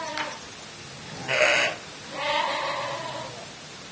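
Sheep bleating three times: a call tailing off at the very start, a short harsh bleat about one and a half seconds in, which is the loudest, and a longer wavering bleat just after two seconds.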